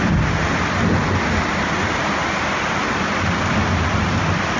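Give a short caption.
Steady rain hissing on the metal roof and windows of a converted school bus, heard from inside.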